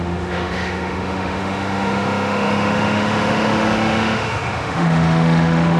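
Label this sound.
truck engine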